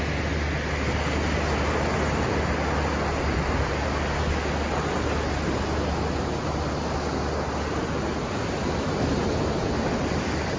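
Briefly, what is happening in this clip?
Atlantic surf breaking and washing up the sand at the shoreline.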